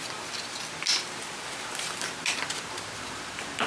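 Hands untying the drawstring of a cotton bag and pulling off a rubber bracelet: three faint, sharp clicks, the sharpest about a second in, over soft handling noise.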